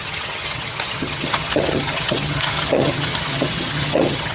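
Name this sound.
stir-frying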